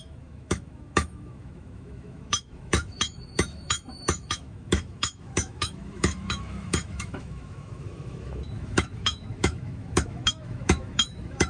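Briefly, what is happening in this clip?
Hand hammer striking an iron piece on a steel block anvil.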